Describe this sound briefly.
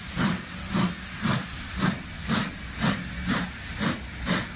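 Steam locomotive pulling away under power, its exhaust beating in a steady chuff-chuff that quickens as the train gathers speed.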